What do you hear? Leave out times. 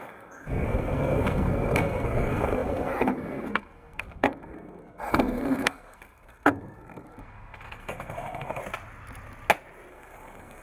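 Skateboard on concrete and pavement: wheels rolling with a rumble that swells and fades, broken by many sharp clacks of tail pops, landings and board impacts.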